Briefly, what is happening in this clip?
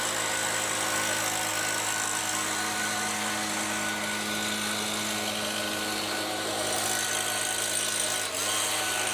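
Stihl BG 56C two-stroke gas leaf blower running at high speed: a steady, loud engine whine over rushing air.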